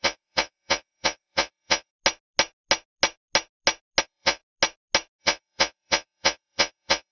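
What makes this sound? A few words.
ticking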